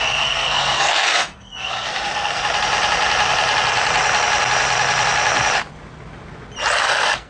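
Xenon CDJS1845 18 V cordless jigsaw running free with no load, its blade reciprocating in the air. It runs steadily, builds slightly, then stops abruptly about five and a half seconds in. Two short, louder bursts of noise break in, about half a second in and again near the end.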